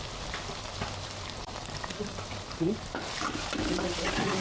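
Fish, greens and onion sizzling in hot oil in a wide metal pan while a spatula stirs them, scraping and clicking against the pan. The stirring grows busier and louder over the last second and a half.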